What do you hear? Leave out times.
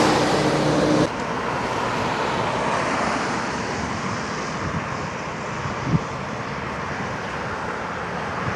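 Roundabout traffic of heavy lorries and cars.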